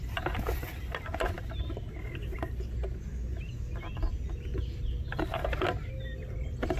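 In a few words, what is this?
plastic bucket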